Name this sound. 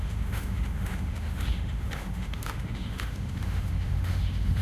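footsteps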